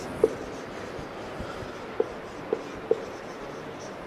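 Marker writing on a whiteboard, faint, with a few short squeaky strokes: one about half a second in and three in quick succession in the second half.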